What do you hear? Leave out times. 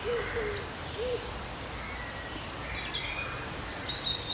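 Outdoor birdsong: small birds chirping and trilling on and off.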